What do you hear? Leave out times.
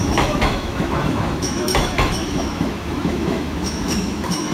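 Orange JR West 103 series electric train running along the platform, its wheels clacking again and again over rail joints with short high squeals.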